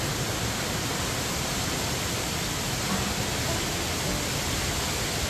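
A tall waterfall's steady, even rush of falling water.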